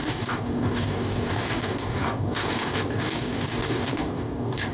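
Disposable plastic gloves and the paper liner crinkling and rustling as a slice of pizza is pulled apart, in short scattered crackles.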